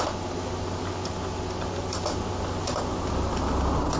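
A few separate computer-keyboard keystrokes over a low steady hum: one about a quarter second in, a quick pair around two seconds, and another pair near three seconds.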